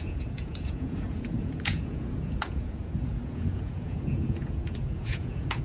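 A few faint, sharp metal clicks, spaced irregularly: a spark plug wire terminal being fitted into the jaws of a hand crimper.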